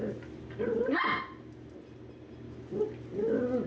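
Small dogs play-fighting, growling and barking in short bouts, with one loud, sharp bark about a second in.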